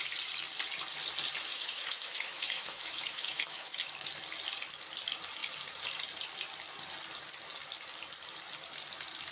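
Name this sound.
deep frying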